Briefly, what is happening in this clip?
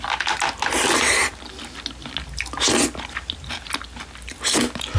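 Close-miked chewing of marinated grilled beef short ribs (LA galbi) and rice.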